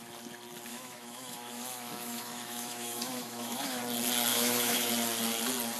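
The 26cc two-stroke gas engine of a 51-inch radio-controlled speedboat running at speed with a steady, slightly wavering note. It grows louder from about three and a half seconds in as the boat passes close, with a hiss of spray.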